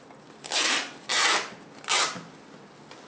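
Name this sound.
adhesive tape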